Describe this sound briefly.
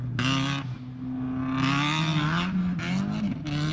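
Opel Corsa rally car's engine approaching at speed on gravel, growing louder.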